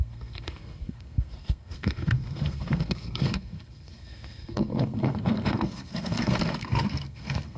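Plastic bucket lid being worked off by hand: a series of sharp clicks and knocks with plastic rattling and rustling between them.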